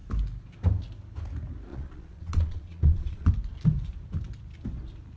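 Footsteps climbing carpeted stairs and walking on carpet: a series of soft, dull thuds, roughly two a second.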